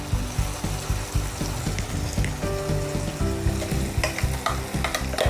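Ground tomato and green chilli chutney sizzling as it is poured into hot tempering oil in a kadai. A few sharp clinks near the end, a spoon against the steel mixer jar as the paste is scraped out.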